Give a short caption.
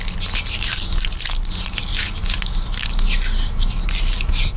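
Close-miked ASMR crinkling and tapping by hands wearing long fake claw nails.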